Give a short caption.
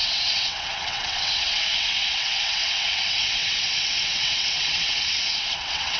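Ducati GT1000's air-cooled L-twin engine running steadily at riding speed, with its low drone easing up and down slightly, under a loud, steady rush of wind and road noise.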